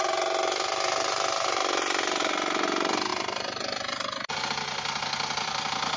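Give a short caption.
Mini excavator's engine and hydraulics running loudly with a steady pitched note as it drives.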